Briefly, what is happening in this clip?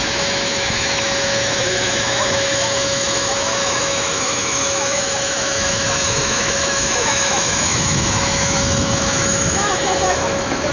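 Loud steady hiss, like rushing air, with one steady high tone running through it.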